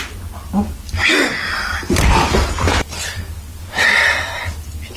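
A man's wordless grunts and forceful breaths in short separate bursts, with the loudest burst about one and a half seconds in.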